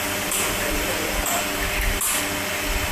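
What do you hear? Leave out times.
Hot water running from both group heads of a La Cimbali two-group espresso machine onto the metal drip tray, a steady hiss.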